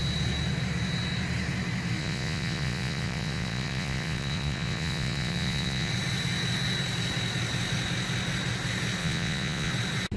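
A steady low mechanical drone, like an engine running, with a thin steady high tone over it. A deeper layer of the drone drops away about one and a half seconds in.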